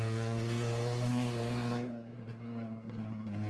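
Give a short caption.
Several cars taking a tight bend one after another, their engines revving up as they accelerate out of the corner and dropping back with gear changes. The sound switches abruptly from one car to the next several times.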